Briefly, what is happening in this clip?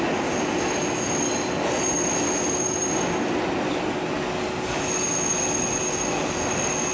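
Bombardier R142 subway car running through a tight curve, heard from inside the car: a steady rumble of wheels on rail.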